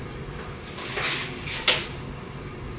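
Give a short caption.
Playing cards being handled and set into place on a house of cards.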